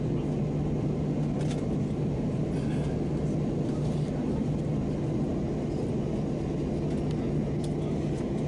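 Steady low drone heard inside the cabin of an Airbus A321 rolling slowly onto its gate, its CFM56-5B engines at idle, with a constant hum over the rumble.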